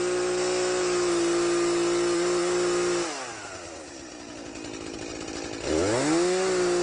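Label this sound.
chainsaw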